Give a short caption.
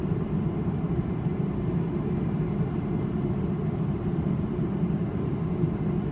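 Steady low roar of a Boeing 777-300ER's GE90-115B turbofan engines heard inside the cabin over the wing, as the airliner climbs out after takeoff.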